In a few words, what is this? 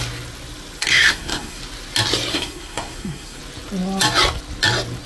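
wok stir-frying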